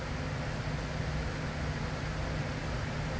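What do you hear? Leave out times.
Flight-deck noise of a Bombardier Challenger 350 business jet in flight: a steady rush of air with a constant low hum underneath.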